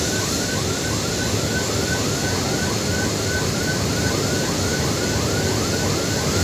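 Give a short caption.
Steady, loud jet aircraft noise on an airport apron.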